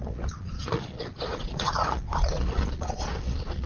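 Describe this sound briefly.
Close-miked chewing of soft, powdery ice.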